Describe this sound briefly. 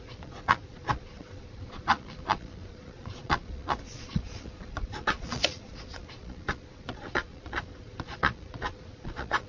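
Black fine-liner pen drawing quick little tick marks on card.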